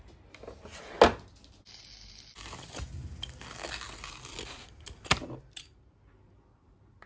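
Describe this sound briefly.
A sharp knock.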